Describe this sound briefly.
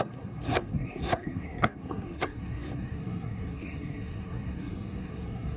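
Kitchen knife chopping fresh dill and parsley on a wooden cutting board.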